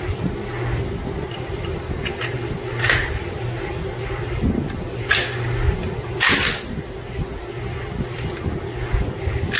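Sharp metallic clacks of a Sig Sauer P320 pistol's slide being worked by hand on its new X-series grip module, about four of them a few seconds apart, the loudest about six and a half seconds in.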